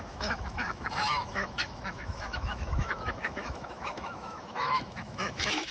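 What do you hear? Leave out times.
Geese and ducks calling among a mixed farmyard flock.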